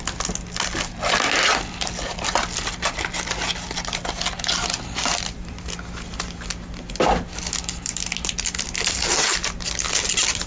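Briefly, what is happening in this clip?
Plastic wrap on a sealed trading-card box crinkling and tearing as it is handled and pulled open by hand.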